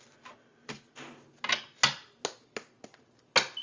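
A deck of fortune-telling cards being shuffled by hand: a string of sharp, irregular card slaps and clicks, loudest about two seconds in and again near the end.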